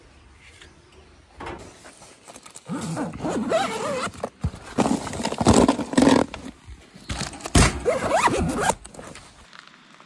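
Zipper of a soft-sided cooler being pulled in a few long strokes, with packages and a plastic bottle shifted inside the cooler.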